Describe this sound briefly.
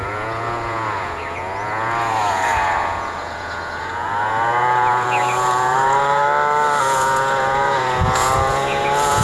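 A flying insect buzzing close by.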